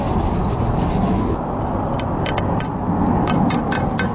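Cloth rubbing as a surface is wiped down with denatured alcohol, then from about a second and a half in a scatter of short sharp crackles while an adhesive foam strip is handled.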